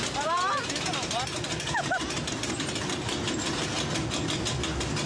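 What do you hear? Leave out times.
Small roller coaster car running along its track.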